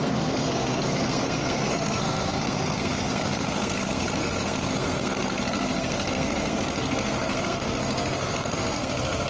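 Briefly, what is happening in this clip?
Eicher 364 tractor's two-cylinder air-cooled diesel engine running steadily under load while driving a rotavator through the soil.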